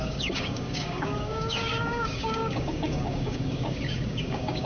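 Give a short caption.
Chickens calling.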